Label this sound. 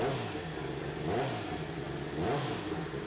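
motorcycle engine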